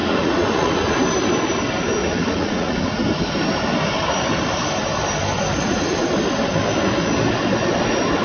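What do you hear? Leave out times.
Twin-turboprop floatplane, a de Havilland Canada DHC-6 Twin Otter on floats, running its engines as it taxis on the water after landing.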